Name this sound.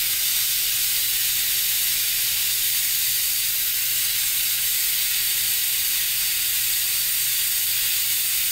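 hiss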